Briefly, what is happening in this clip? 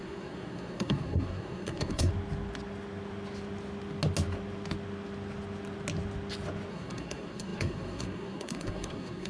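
Plastic LEGO-compatible bricks clicking and snapping as they are pressed onto a baseplate and each other: irregular sharp clicks, in small bunches, over a faint steady hum.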